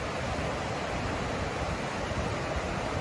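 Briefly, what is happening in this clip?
Fast river rushing over rocks in whitewater rapids: a steady, unbroken noise of water.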